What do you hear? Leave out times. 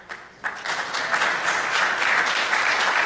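A congregation applauding.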